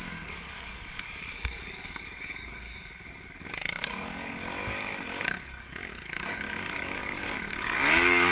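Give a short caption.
Dirt bike engines running and revving, rising and falling in pitch as the throttle opens and closes.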